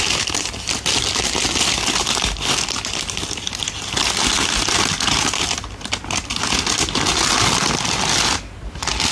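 A paper gift bag crinkling and rustling in bursts as it is handled and opened by hand.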